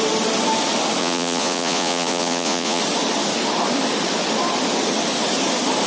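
Steady rush of water pouring over a dam's spillway gates.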